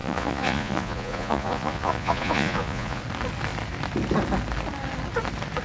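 Young gamefowl chickens clucking faintly, short calls scattered here and there.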